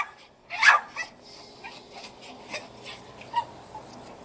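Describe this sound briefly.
A dog barking.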